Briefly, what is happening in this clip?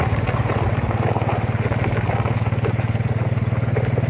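Engine of an ATV train running at a steady speed, a low drone with a fast, even pulse.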